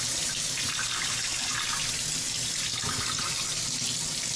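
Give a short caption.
Kitchen faucet running steadily into a stainless-steel sink as lettuce leaves are rinsed under the stream.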